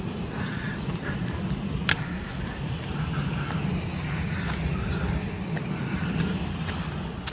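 Steady low outdoor rumble, with a few faint clicks, that drops out suddenly for a moment just before the end.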